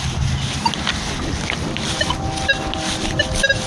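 Nokta Legend metal detector's audio over foil-littered ground: a few sharp crackles, then from about two seconds in a low steady tone and a quick run of short, higher beeps as the 6-inch coil sweeps.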